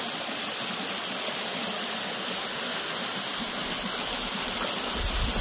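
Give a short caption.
Stream water rushing and splashing over rocks in a small cascade, growing steadily louder as it comes nearer.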